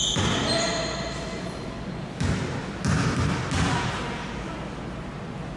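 Basketball game in a gym: a short referee's whistle blast just after the start, then a few irregular basketball bounces on the court over a steady hubbub of voices in the hall.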